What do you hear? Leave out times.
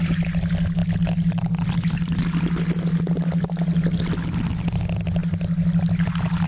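Steady water ambience like pouring or trickling water, over a constant low hum tone of a theta-wave track.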